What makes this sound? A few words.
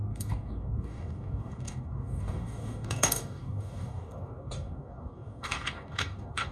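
ratchet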